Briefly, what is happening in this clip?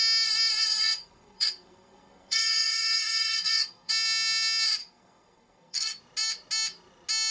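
Small white rectangular 1.5–3 V buzzer run from two AA batteries (3 V), giving a loud, steady-pitched buzz.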